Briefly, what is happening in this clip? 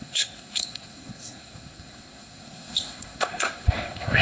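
Small pet parrot giving a few short, sharp high chirps and clicks.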